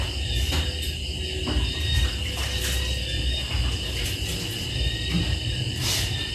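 Night insects chirring steadily at a high, even pitch, over a low rumble and a few faint clicks.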